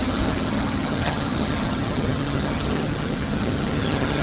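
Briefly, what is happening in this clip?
Vehicle engine running with road noise, heard from inside as it drives.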